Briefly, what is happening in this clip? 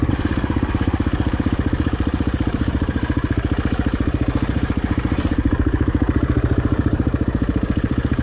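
KTM enduro dirt bike engine running at low, fairly even revs as the bike works slowly over rocky singletrack, heard from the rider's helmet camera.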